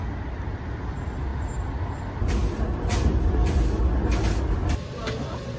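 Fire burning inside a clay tandoor oven: a steady low rumble with a few sharp crackles in the middle, dropping away abruptly about five seconds in.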